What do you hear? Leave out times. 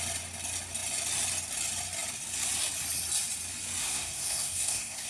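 Irregular metallic clicking and clanking from work on a ship's propeller shaft as it is fitted, over a steady low machinery hum.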